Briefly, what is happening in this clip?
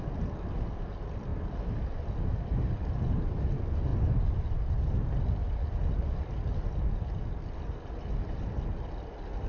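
Wind buffeting the microphone on a moving bicycle: a loud, uneven low rumble and rush that rises and falls throughout.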